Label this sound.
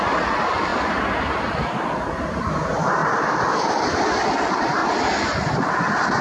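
jet engine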